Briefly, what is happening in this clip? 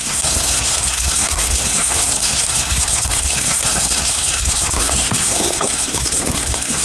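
Steady rush of running water with small trickling and gurgling sounds, over a fluttering low rumble.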